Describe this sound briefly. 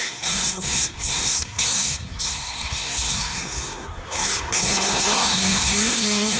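HPI Baja 5B 1/5-scale RC buggy's small petrol two-stroke engine, revved hard and constantly up and down as it drives on loose sand.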